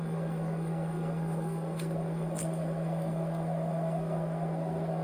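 Steady low hum with room noise, and two faint clicks about two seconds in.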